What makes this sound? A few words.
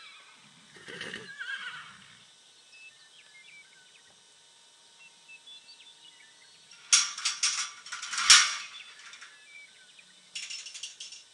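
horse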